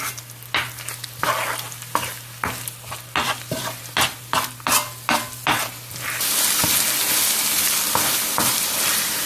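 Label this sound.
frying pan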